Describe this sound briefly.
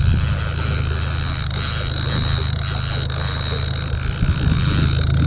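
Fishing reel ticking steadily while a brown trout is being played on a bent rod.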